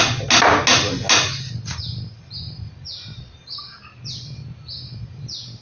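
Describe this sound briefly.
Hammer blows on a wooden door frame.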